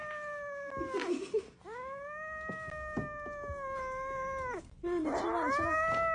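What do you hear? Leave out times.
A cat yowling.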